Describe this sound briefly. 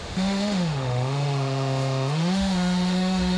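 Two-stroke chainsaw cutting into a tree trunk.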